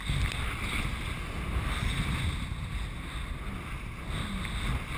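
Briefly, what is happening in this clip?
Yamaha jet ski running through choppy sea: a steady rush of engine, water and wind, broken by irregular sharp hits as the hull slaps the waves and spray strikes.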